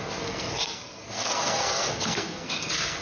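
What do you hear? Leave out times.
Automatic pattern (template) sewing machine running and stitching.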